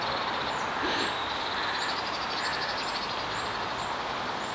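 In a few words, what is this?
running water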